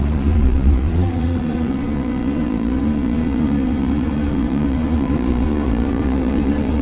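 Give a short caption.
Berlin U-Bahn F90 train with three-phase AC drive running on the track, heard from on board.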